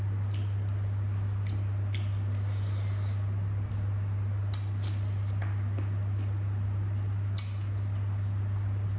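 Eating rice and boiled pork by hand: scattered soft wet clicks and smacks of chewing and of fingers working rice on a plate, over a steady low hum.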